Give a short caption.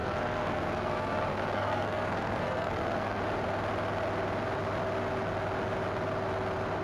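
A vehicle cruising at highway speed: a steady engine drone under loud, constant wind and road noise.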